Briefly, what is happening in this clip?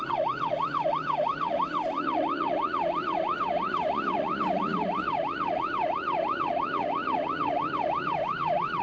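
Police siren in its fast yelp mode.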